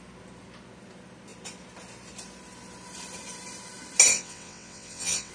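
Two sharp clatters of kitchenware about a second apart, late on, the first the louder, over the faint steady sizzle of potatoes frying in a covered skillet.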